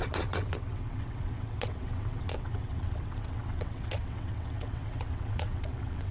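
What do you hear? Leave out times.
A steady low engine drone runs throughout. Over it come sharp cracks and snips as a cooked crab's shell is cut with kitchen scissors and broken apart by hand.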